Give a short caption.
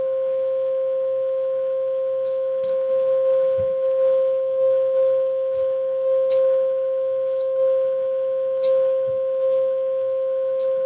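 A steady 528 Hz tone, the 'solfeggio' frequency used for energy healing, held without a break, with a fainter overtone an octave higher. Faint soft clicks come now and then.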